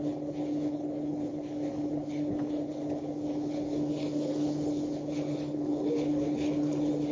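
Room tone dominated by a steady low hum, with one faint tap about two and a half seconds in.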